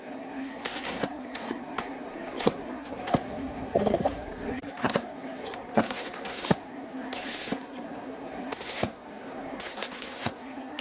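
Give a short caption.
Stick (arc) welder tacking two steel tubes together.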